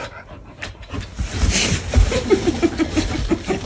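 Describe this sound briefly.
Pit bull-type dog licking a person's face: wet licking smacks and panting.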